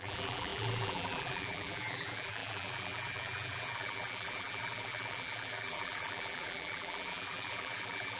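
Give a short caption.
Cordless drill motor whining steadily as a 21/64 bit cuts into an aluminum shock reservoir cap.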